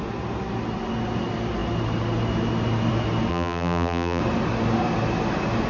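A New York City subway train moving through the station: a steady rumble with a low, even motor hum, growing gradually louder.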